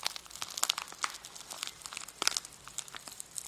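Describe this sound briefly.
Plastic packaging around a brush crinkling as it is handled, a dense, irregular run of sharp crackles.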